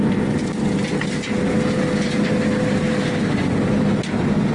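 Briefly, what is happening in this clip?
JCB backhoe loader's diesel engine running steadily, heard from inside the cab while the backhoe controls are worked, with a steady tone that wavers slightly. A few sharp knocks are heard.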